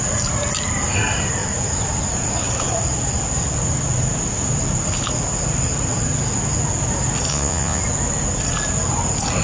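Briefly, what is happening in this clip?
Steady high-pitched insect drone that does not change, over a low background rumble, with a few faint bird calls here and there.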